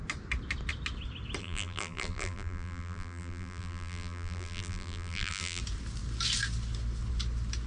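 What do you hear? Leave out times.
Digging and scraping in dry earth and leaf litter with a long wooden pole. There is a run of quick ticks and crunches.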